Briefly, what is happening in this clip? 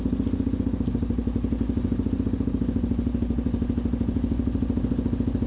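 ATV engine idling steadily, close by, with an even hum that does not change.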